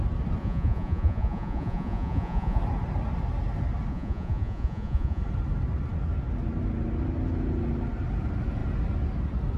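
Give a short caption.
Steady road and engine noise inside the cab of a 2001 Ford E-350 camper van cruising at highway speed.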